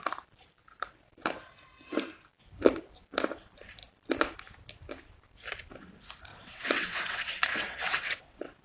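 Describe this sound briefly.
Slate pencils being bitten and chewed close to the microphone: sharp crisp snaps and crunching in an irregular run.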